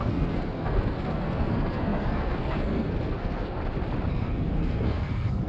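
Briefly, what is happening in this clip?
Wind rushing and buffeting over the microphone of a paraglider in flight.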